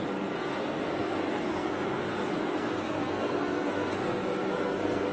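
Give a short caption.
Steady mechanical drone: a constant hum with a few held tones over an even wash of noise.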